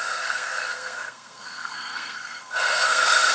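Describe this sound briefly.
A person breathing heavily through the nose while blowing a big bubble gum bubble: two long, soft breaths.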